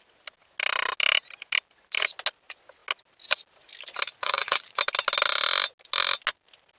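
Scattered clinks, knocks and scrapes of metal bicycle frame parts and tools being handled during assembly, the loudest a noisy scrape lasting nearly a second about five seconds in.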